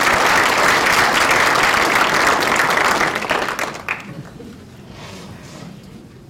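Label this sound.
applause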